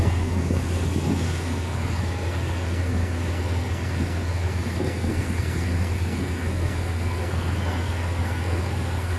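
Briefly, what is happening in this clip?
Chiltern Railways diesel multiple unit idling at the platform: a steady low engine hum.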